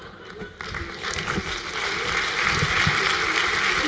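Audience laughing and applauding, the applause starting about a second in and swelling into a full, steady clapping.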